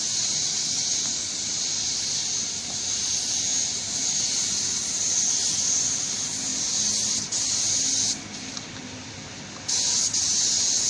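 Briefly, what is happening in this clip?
Compressed-air paint spray gun spraying paint with a steady hiss.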